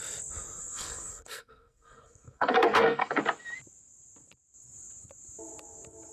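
Crickets chirring steadily, a constant high trill through the night ambience. About two and a half seconds in comes a sudden loud, rattling clatter lasting just under a second.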